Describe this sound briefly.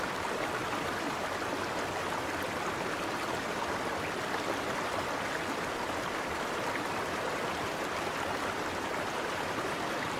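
Flowing river water: a steady, even rush.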